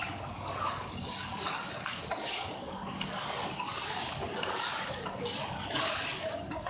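Factory assembly-line noise around a two-head automatic screw-tightening machine: a steady low hum under a hiss that swells and fades in waves, with one sharp click about two seconds in.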